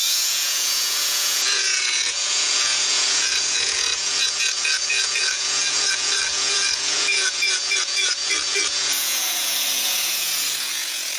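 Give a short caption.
Angle grinder fitted with an Arbortech TurboPlane carving disc spins up with a rising whine.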